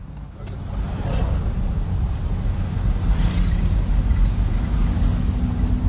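Car interior noise while driving: engine and road rumble, getting louder about half a second in, with a steady hum joining near the end.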